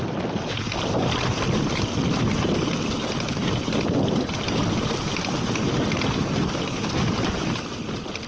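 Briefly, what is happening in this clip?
Wind rushing over the action camera's microphone as a Scott Genius LT 710 Plus mountain bike rolls down a dirt trail, with many short clicks and knocks from the bike rattling over bumps.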